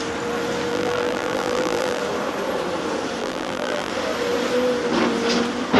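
Caterpillar 336F LN hydraulic excavator running steadily, its engine and hydraulics giving a constant whine. A clatter of impacts near the end, like concrete debris knocking.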